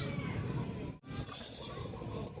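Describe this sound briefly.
Female minivet (burung mantenan) calling.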